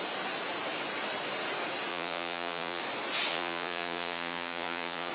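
Steady running noise of a lab cast film extrusion and film stretching (MDO) line in operation, with a short hiss about three and a half seconds in.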